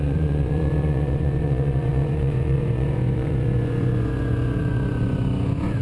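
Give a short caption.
Motorcycle engine running steadily under way, heard from the rider's own bike.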